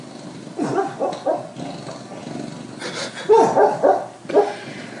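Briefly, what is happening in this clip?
A sleeping dog giving short, muffled woofs and yips in its sleep, as if barking in a dream.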